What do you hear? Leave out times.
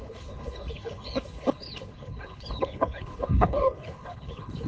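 Rooster clucking as it pecks and scratches at dry dirt, with sharp little taps scattered through.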